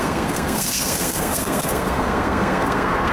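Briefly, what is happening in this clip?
Steady rushing of water at a creek dam.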